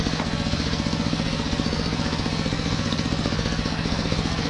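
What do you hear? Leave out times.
Sawmill circular saw running steadily, a loud machine hum with fast pulsing, as teak boards are fed through the blade.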